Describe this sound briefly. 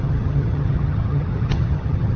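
Steady low hum over a constant hiss, with a few faint light clicks now and then.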